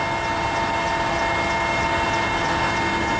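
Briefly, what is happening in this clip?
Helicopter in flight, heard from the cabin.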